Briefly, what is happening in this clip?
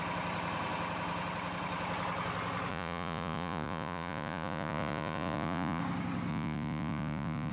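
Carbureted engine fed by an Edelbrock 1406 four-barrel carburetor with electric choke, idling steadily after a cold start on a freezing morning: a good-running carburetor.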